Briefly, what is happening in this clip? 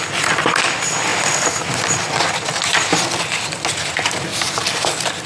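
Paper and a card folder being handled and shuffled: scattered rustles and small taps.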